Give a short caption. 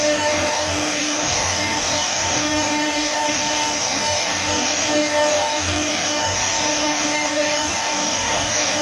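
CNC router's high-speed spindle running steadily while its bit mills a relief carving into a wooden panel.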